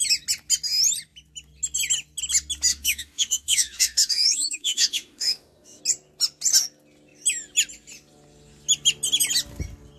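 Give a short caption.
A flock of wattled starlings calling.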